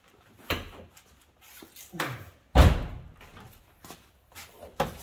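Honda Civic hatchback's door and rear hatch being worked: a few latch clunks and one loud, sudden thump about two and a half seconds in, as the hatch is opened.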